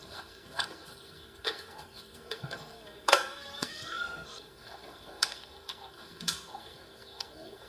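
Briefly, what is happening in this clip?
Scattered sharp clicks and knocks of plug-in circuit breakers being handled at a breaker panel.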